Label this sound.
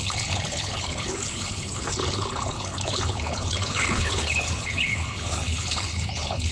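water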